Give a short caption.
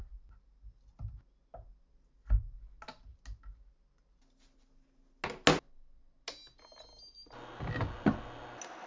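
Food frying in hot oil, sizzling and crackling steadily.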